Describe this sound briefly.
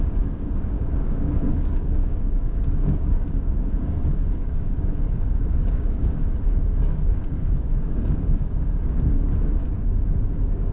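Van driving along at steady speed, heard inside the cabin: a continuous low rumble of engine and tyres on the road.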